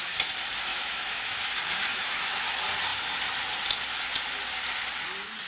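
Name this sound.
toy log loader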